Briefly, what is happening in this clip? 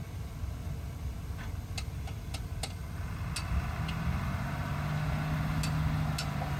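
Diesel engine of heavy earthmoving machinery working.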